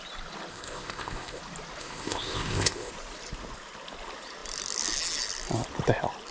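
Shallow rocky creek trickling steadily, with a sharp click about halfway through and a short hiss and rustle later on as a spinning rod and reel are handled.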